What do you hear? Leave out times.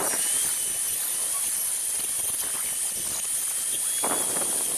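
Foredom flex-shaft rotary tool running at high speed with a sanding drum against a wooden fish carving. It makes a steady high whine over a hiss, its pitch wavering slightly.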